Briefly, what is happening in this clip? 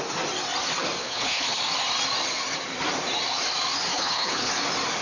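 2WD Slash radio-controlled short-course trucks racing on dirt: their motors and drivetrains whine, the pitch rising and falling as they speed up and slow, with tyres scrabbling on the dirt.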